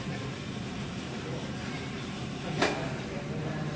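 A tire pressure gauge pressed onto a wheel's valve stem, giving one short sharp click-hiss about three quarters of the way through, over a steady low hum.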